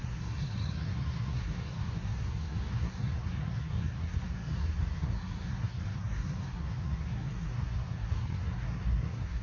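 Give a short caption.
Outdoor ambience of an open square: a steady low rumble.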